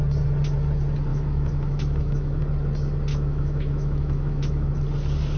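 Mercedes Sprinter 906 diesel engine idling with a steady low hum, heard from the driver's seat, with a few faint clicks.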